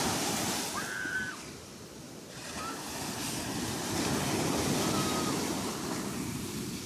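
Ocean surf breaking and washing up the sand, swelling in two surges, the second starting about two seconds in.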